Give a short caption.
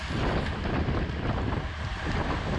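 Wind buffeting an action camera's microphone on a racing bicycle: a loud, steady rushing with a low rumble that wavers slightly in level.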